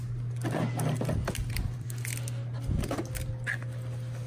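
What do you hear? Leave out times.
Plastic-wrapped dog chew bones crinkling and rustling as they are picked up and handled, with a few short clicks and knocks, over a steady low hum.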